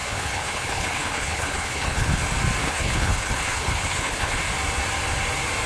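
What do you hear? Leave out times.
Handheld hair dryer running steadily, a rushing hiss of blown air as hair is blow-dried.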